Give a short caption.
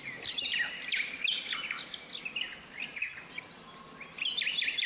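Forest birds calling: a mix of chirps, trills and whistled notes from several birds.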